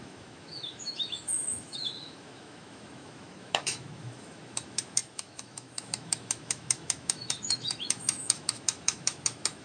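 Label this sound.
flour sieve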